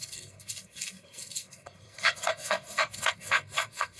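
Kitchen knife dicing an onion on a wooden cutting board: a few faint light cuts at first, then from about halfway a steady run of chops, about four a second, the blade knocking on the board with each stroke.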